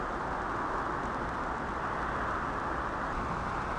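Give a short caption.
Steady outdoor ambient rush, even and unchanging, with no distinct events standing out.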